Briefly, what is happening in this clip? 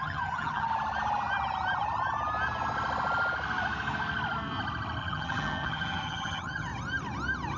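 Emergency vehicle sirens.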